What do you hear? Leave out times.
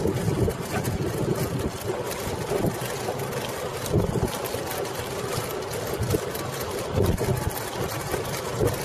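Riding noise of a big-wheeled cruiser bicycle on a city street.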